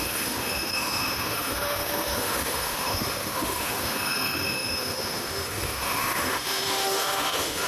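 Table saw running steadily while its spinning blade rips a wooden board lengthwise along the fence, with a slight change in the sound near the end.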